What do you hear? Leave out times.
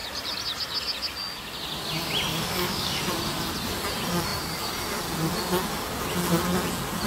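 Insects buzzing in quiet outdoor ambience, with short high chirps and trills throughout.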